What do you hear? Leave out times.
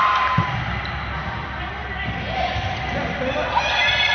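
Indoor volleyball play: sneakers squeaking on the sport court in short chirps and the ball being struck, under players' and spectators' calls and shouts.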